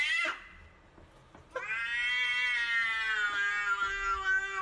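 Domestic cat meowing: a rising call that ends about half a second in, then, after a pause of over a second, one long drawn-out call of about three seconds at a steady pitch.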